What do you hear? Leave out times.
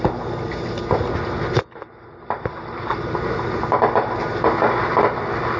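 Distant fireworks.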